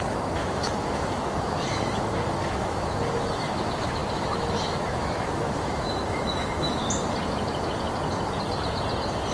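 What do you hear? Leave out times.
Outdoor ambience with bird calls.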